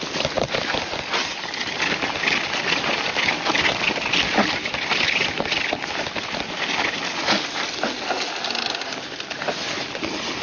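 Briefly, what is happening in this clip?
Mountain bike riding down a rough, muddy trail: a steady, dense clatter of tyres, chain and frame over the ground, thick with small knocks and rattles.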